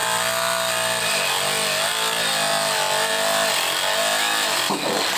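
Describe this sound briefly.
Homemade DC-motor drill in a PVC pipe housing boring into a scrap of wood. Its motor whine falls in pitch as the bit bites and rises again, louder in three spells.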